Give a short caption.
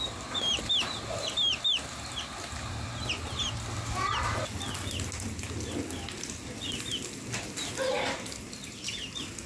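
Chickens clucking.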